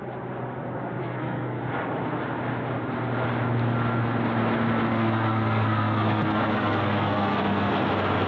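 C-130 Hercules four-engine turboprop flying overhead: a steady propeller drone that grows louder as the plane approaches, peaking about six seconds in, with the higher tone dipping slightly in pitch as it passes.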